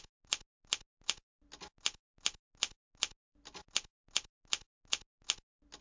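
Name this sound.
typewriter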